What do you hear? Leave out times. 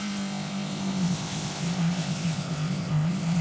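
International pulling tractor's diesel engine running hard under load on a pull.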